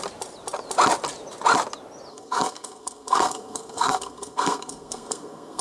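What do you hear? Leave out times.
M4-style airsoft rifle firing single shots: about fifteen sharp cracks at irregular intervals.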